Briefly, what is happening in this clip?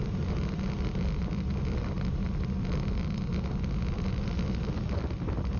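A motor vehicle's engine running steadily under way, a constant low drone with wind noise on the microphone.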